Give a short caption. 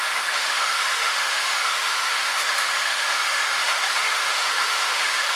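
Homemade metal lathe running.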